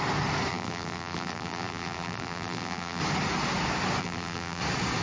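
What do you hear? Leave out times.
Steady hum of distant road traffic drifting up from the town, an even low rumble under a faint hiss.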